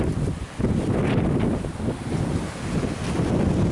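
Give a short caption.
Strong wind buffeting the microphone in a steady rumble, with waves breaking on a pebble beach underneath.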